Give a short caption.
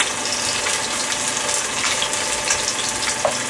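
Chopped ginger sizzling faintly in hot oil in a frying pan with pieces of fried fish, stirred with a wooden spatula. A steady low sizzle with scattered small clicks throughout.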